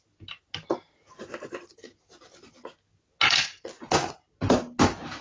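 Soft scratchy rubbing as a small clear stamp on its acrylic block is wiped clean, then a few sharp clicks and taps about three and a half to four and a half seconds in as the block is handled on the desk.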